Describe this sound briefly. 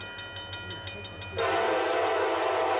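A diesel freight locomotive's air horn, from the lead EMD SD70M-2, sounds the grade-crossing signal: two long blasts, a short one.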